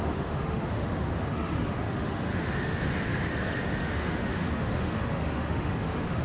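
NYC subway train approaching on elevated steel track: a steady rumble of wheels on rail, with a faint high squeal about two and a half seconds in.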